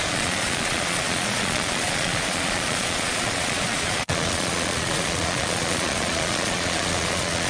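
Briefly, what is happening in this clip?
Waterfall pouring over rock ledges into a pool: a steady rush of falling water.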